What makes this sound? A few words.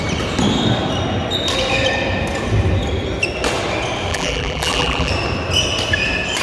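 badminton game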